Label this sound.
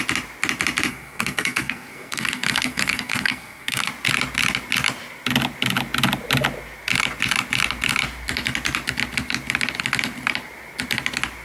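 mechanical keyboard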